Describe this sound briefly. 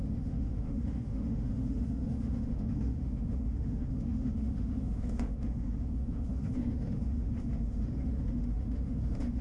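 Steady low rumble of wind buffeting the microphone of an action camera carried on a moving bicycle, with the bike's rolling noise underneath.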